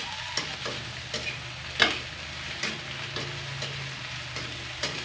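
Green beans and scrambled egg sizzling in hot oil in a wok as a spatula stirs them, with scattered clicks and scrapes of the spatula against the wok, one sharper about one and a half seconds in.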